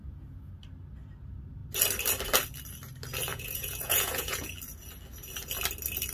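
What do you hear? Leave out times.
A plastic ball rattling and clicking around the tracks of a stacked-track cat toy as a kitten bats at it.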